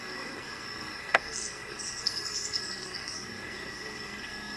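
A quick burst of high bird chirps lasting about a second and a half, over a steady, evenly pulsing high buzz. A single sharp click comes just before the chirps.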